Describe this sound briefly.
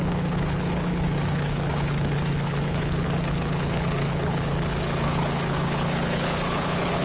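Stock car's V8 engine running hard at speed around an oval, heard loud from the in-car camera.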